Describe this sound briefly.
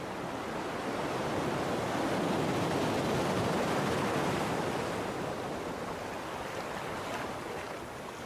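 Sea waves washing onto a sandy beach: a steady surf hiss that swells and fades.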